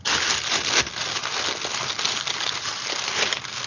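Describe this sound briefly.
A takeout food bag being handled and opened.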